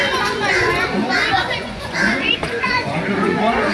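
Several voices talking and calling at once, children's among them, overlapping in a background chatter with no one clear speaker.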